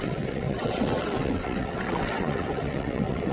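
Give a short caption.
Shallow surf washing in over wet sand and lapping against shoreline rocks: a steady rushing that swells a few times. Wind rumbles on the microphone under it.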